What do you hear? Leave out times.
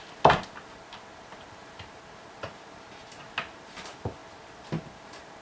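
Irregular taps, knocks and scrapes as a Bengal cat paws and bats about inside the holes of a carpeted cat tree.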